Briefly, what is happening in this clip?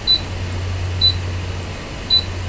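Key beeps from a Brother ScanNCut DX SDX1200 cutting machine's touchscreen as its arrow keys are tapped with a stylus to nudge the design's position.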